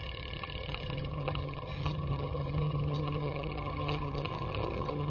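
Bicycle riding on paved paths, picked up by a camera mounted on the bike: an uneven low rumble of wind and road noise with frequent small rattling clicks from the bike.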